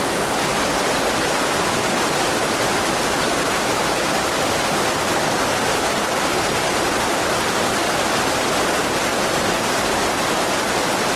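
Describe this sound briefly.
A steady, even rushing noise, like a hiss, with no distinct sounds in it.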